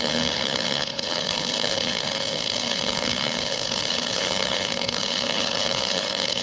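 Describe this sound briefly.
Arc welder running a long continuous bead on the steel dump bed.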